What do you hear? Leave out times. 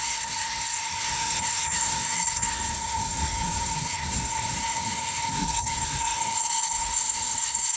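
Electric ducted fan of a small RC model plane running at steady throttle: a constant high whine over rushing air.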